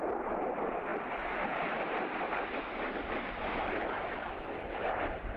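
Jet engine noise of a Lockheed F-16 Fighting Falcon flying past: a loud, steady rush whose low rumble grows deeper from about five seconds in.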